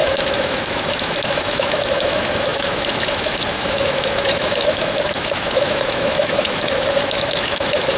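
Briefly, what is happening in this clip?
Underwater ambience picked up by a camera held beneath the surface of a coral lagoon: a steady hiss with many small scattered clicks and crackles, and a low drone that swells and fades.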